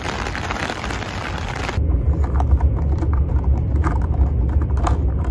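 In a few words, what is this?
keyboard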